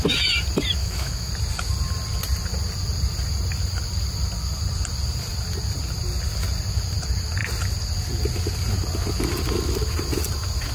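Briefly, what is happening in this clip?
A steady high drone of insects (crickets or cicadas) from the surrounding forest undergrowth.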